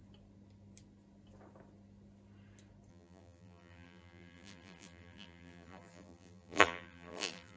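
Hands working wires and white cable ties into a 3D-printed plastic dipole centre piece: faint rustling and small ticks over a steady low hum, with one sharp click about six and a half seconds in and a smaller one just after.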